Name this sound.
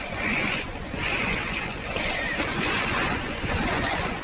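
fabric rustling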